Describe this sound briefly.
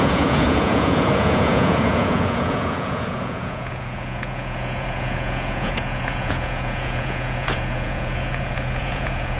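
Passenger train cars rushing past at speed, the noise fading as the train draws away.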